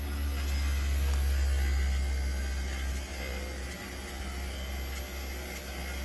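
Failing inverter compressor in a Daikin Rebel package VRV unit running with a loud, low hum that swells for a second or two and then eases. It is acting up, a sign that something is mechanically wrong inside the compressor.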